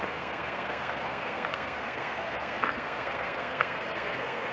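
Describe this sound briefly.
Steady rushing of a shallow mountain stream and water spilling over a small concrete weir, with a few faint ticks.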